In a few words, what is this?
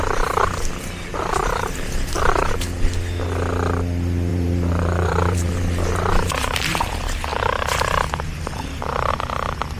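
cat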